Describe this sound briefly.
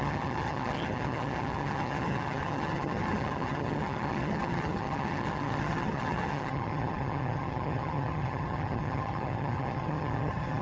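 Road and engine noise inside the cabin of a moving third-generation Acura TL: a steady rush of tyre and wind noise.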